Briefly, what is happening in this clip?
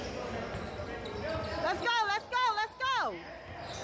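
Live basketball game sound in a large, echoing gym: the ball bouncing on the hardwood court amid players' and spectators' voices.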